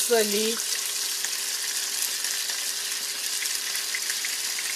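Beef ribs searing in hot oil in a pot, a steady sizzling hiss of frying meat.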